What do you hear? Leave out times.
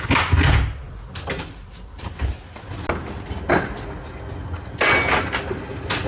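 Household knocks and bumps, like a cupboard or door being opened and shut and things being handled.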